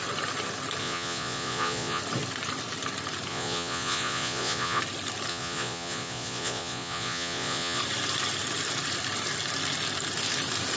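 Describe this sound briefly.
Ghevar batter deep-frying in a small pot of hot oil.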